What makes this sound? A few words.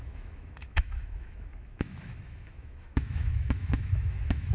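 fireworks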